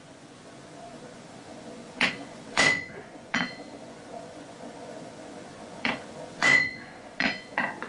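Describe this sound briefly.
Hand hammer striking a chisel held against hot steel on an anvil.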